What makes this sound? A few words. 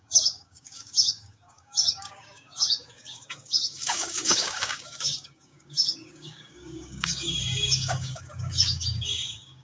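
birds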